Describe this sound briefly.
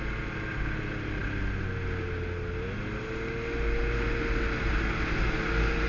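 Yamaha snowmobile engine running under way on a trail.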